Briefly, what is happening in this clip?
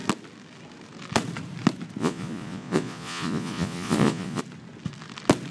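Fireworks display.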